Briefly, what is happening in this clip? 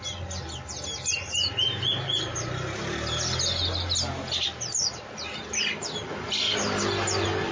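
Bar-winged prinias calling: a continuous run of quick, high chirps, many overlapping.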